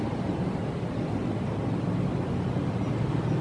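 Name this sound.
traffic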